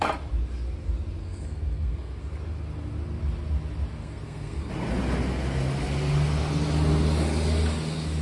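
A motor vehicle engine running close by with a steady low hum. About halfway through it swells into a louder rushing sound. Two sharp knocks come near the start.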